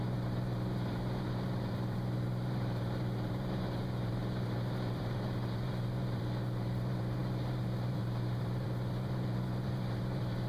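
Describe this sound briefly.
Cirrus SR22's 310 hp six-cylinder engine and propeller droning steadily, heard inside the cabin in flight.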